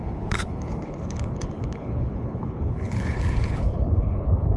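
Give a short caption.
Fishing reel and rod being worked while a hooked largemouth bass is played toward a small boat: scattered sharp clicks and scrapes.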